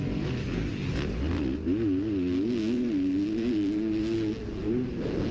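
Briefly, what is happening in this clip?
Motocross bike engine heard at close range from the rider's helmet camera under racing throttle, its pitch climbing and dropping again and again as the rider revs out and backs off.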